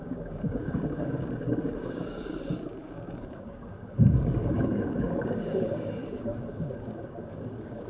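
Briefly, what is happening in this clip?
Scuba diver breathing through a regulator underwater: a few hissing inhalations and rumbling, gurgling bursts of exhaled bubbles.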